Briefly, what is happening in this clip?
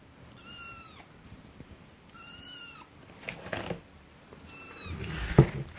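Hungry three-week-old kittens meowing.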